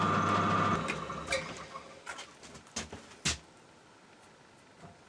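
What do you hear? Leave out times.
Bench drill press motor running with a steady hum.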